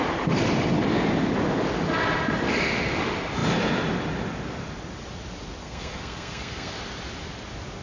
Via Wolkenstein, Bolzano BZ, Italia - 26.10.19 - Chiesa dei Cappuccini, interno
Interno della Chiesa dei Cappuccini. Il sacerdote spegne le candele e prepara la chiusura della Chiesa.
Registrato da Luisa Pisetta
26 October, 11:13